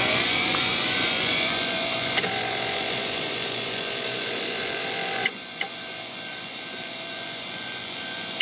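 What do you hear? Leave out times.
Old 200 MB IBM SCSI hard drive running noisily.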